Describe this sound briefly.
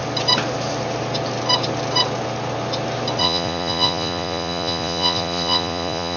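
Desktop computer tower beeping.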